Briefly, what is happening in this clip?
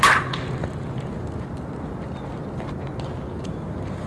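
Softball bat hitting tossed softballs in batting practice.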